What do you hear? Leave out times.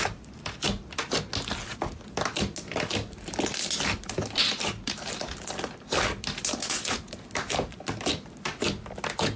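Slime being stretched and squeezed by hand, trapped air pockets popping and crackling in fast, irregular clicks and snaps.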